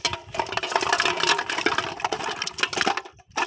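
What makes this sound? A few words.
water splashing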